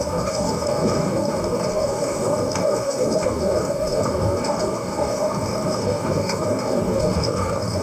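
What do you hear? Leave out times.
Underwater sound recorded through a camera housing.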